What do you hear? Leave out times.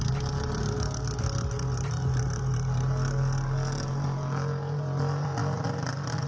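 An engine running steadily.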